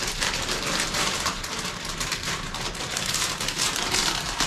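Clear plastic packaging bag crinkling as it is opened and handled, a dense run of small crackles.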